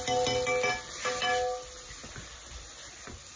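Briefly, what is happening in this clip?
Metal spoon stirring and clinking against a pot of frying onions and tomatoes.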